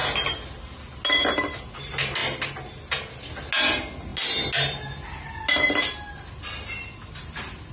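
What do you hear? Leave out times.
Steel rebar and a hand bending bar clanking against a steel bending jig as stirrups are bent.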